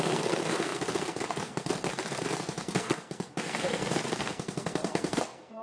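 Paintball markers firing in a continuous rapid-fire barrage, stopping abruptly about five seconds in.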